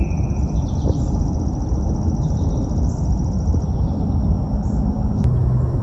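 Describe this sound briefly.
Outdoor summer ambience: insects trilling steadily at a high pitch.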